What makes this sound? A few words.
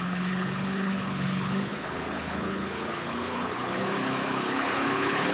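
V8 engine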